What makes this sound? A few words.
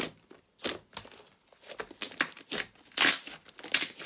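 slime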